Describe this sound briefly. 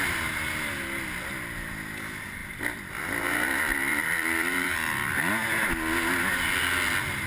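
Motocross dirt bike engine, heard from the rider's helmet, revving up and down through the gears while being ridden hard around a dirt track.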